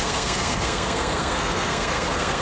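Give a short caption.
Steady, even machine noise from an automatic quilting and bedding production line running.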